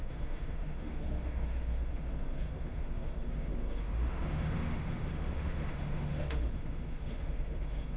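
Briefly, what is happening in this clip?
Volvo B7RLE bus's rear-mounted six-cylinder diesel pulling the bus along, heard from inside the cabin: a deep steady drone.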